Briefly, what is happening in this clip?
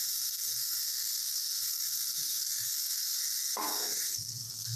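Beef keema tikkis sizzling on a flat tawa griddle: a steady fine crackle of frying.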